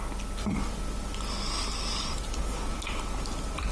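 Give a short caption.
Close-up eating sounds: chewing and small mouth clicks.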